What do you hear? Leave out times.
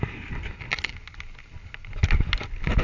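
Mountain bike jolting over a rough, wet trail: a rapid, irregular run of knocks and rattles over a low rumble and hiss.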